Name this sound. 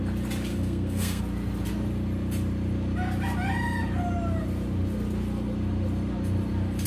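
rooster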